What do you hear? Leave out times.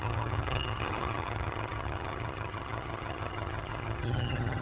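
Motor running steadily.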